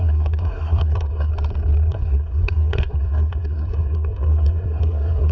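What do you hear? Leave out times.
Wind noise and rolling rumble on a handlebar-mounted action camera as a mountain bike rides down a dirt singletrack, with frequent small clicks and rattles from the bike over bumps in the trail.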